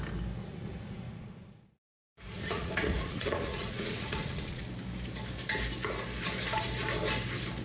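Wooden spoon stirring rice as it is sautéed in oil with garlic and onion in an aluminium pot: grains scraping and clicking against the metal over a light sizzle. The sound fades out and breaks off for a moment about one and a half seconds in, then the stirring resumes.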